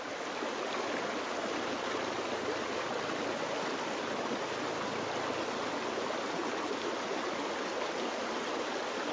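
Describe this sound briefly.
Shallow stream rushing over rocks, a steady dense wash of water.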